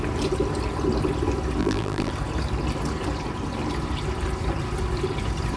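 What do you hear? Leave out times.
Water from a running aquarium filter pouring and trickling steadily into the tank.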